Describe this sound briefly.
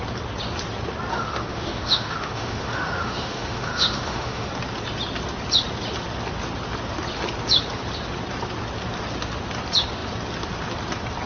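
Bird ambience.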